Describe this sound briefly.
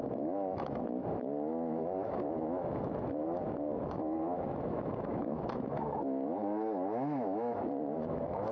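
250-class dirt bike engine ridden hard off-road, its revs swinging up and down constantly with the throttle. A few sharp clicks and knocks cut through.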